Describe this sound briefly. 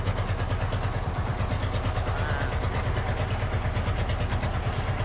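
A wooden river boat's engine running steadily under way, a loud continuous drone, with the wake splashing along the hull.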